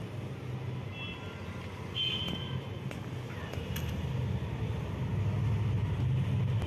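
Steady low rumble of a motor vehicle, growing a little louder over the last couple of seconds, with a few short high-pitched tones about a second and two seconds in.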